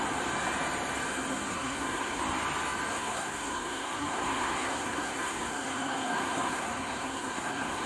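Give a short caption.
Cordless stick vacuum cleaner running steadily: a constant motor whine over the rush of air as it is pushed across a tiled floor.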